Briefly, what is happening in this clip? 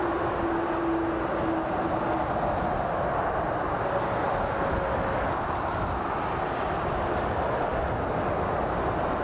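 Steady motorway traffic: heavy lorries and cars passing at speed, tyre roar and diesel engines blended into a continuous rushing noise, with a few faint whining tones drifting by.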